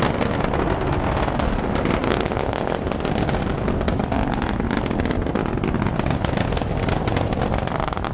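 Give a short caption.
Distant Delta IV Heavy rocket engines during ascent: a steady low rumble full of sharp, irregular crackles.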